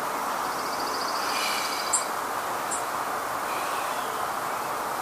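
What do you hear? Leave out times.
Steady background noise of road traffic from a nearby street.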